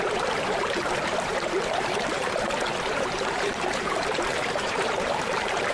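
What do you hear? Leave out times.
Steady sound of running water, like a flowing stream, continuing evenly without change.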